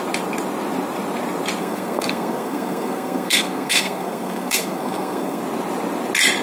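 Plastic parts of a small Tobot transforming toy car clicking as they are twisted and snapped into place by hand: about five sharp clicks, the loudest near the end.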